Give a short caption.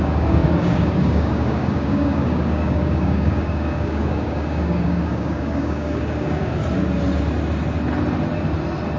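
Steady vehicle rumble with a constant low hum, and faint voices of people nearby.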